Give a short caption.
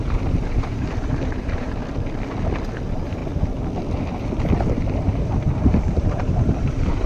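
Mountain bike riding fast down a dirt trail: a continuous rumble of tyres over dirt and rocks, with scattered rattling knocks from the bike and wind buffeting the microphone.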